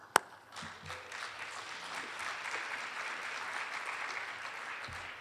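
Audience applauding, building up about half a second in and dying away near the end, with a couple of sharp knocks at the very start.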